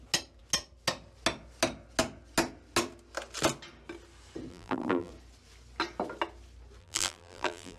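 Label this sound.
hammer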